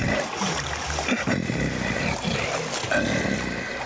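Adult male western lowland gorilla giving a low, rough, gurgling rumble, a little gurgle that is his first sign of being friendly toward the man before him.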